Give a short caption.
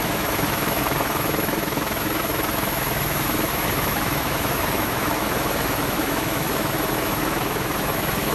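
Rescue helicopter hovering low overhead: a loud, steady rotor and engine drone that does not change.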